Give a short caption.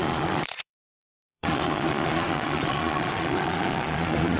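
LDH45 450 hp diesel-hydraulic shunting locomotive running as it hauls a rake of gondola freight wagons slowly along the track, a steady rumble of engine and rolling wagons.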